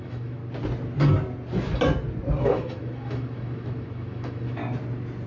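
A few knocks and clatters of a power tool and objects being handled on a workbench, the loudest about half a second in and a second one shortly after, then a few small clicks, over a steady low hum.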